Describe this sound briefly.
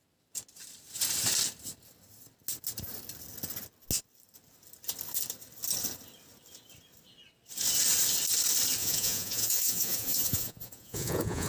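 Dry twigs and stalks snapping and rustling as they are broken and pushed into a clay wood-burning stove.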